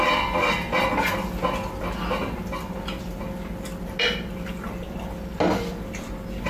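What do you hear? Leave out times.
Metal utensil knocking and scraping against a frying pan as sauce is scooped out onto rice.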